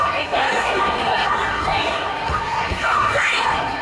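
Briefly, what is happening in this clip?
Basketball game on a hardwood gym court: sneakers squeaking and the ball bouncing, with shouts from the spectators.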